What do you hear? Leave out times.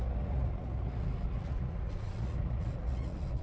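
Tractor engine running steadily under load while towing another tractor, a continuous low drone.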